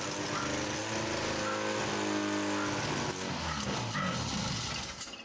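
Turbocharged Mazda RX-7 six-port 13B rotary engine running on its first start-up. It shuts off near the end.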